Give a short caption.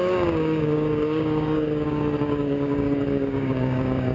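Arctic Cat F7 snowmobile's two-stroke twin engine running under way, its pitch rising and falling repeatedly with the throttle.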